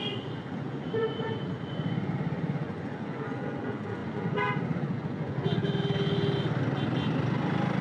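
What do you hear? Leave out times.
Vehicle horns honking in stopped city traffic.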